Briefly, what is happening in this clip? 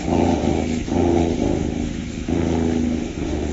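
Tabby kitten purring softly while being stroked and scratched under the chin, a steady low purr that swells and fades in a regular rhythm with its breathing: a contented cat.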